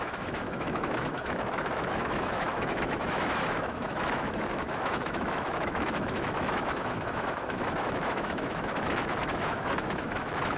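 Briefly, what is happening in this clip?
Wind rushing over the microphone from the window of a moving 15-inch gauge miniature railway train, over the train's steady running noise. It is loud and continuous, with many small brief crackles.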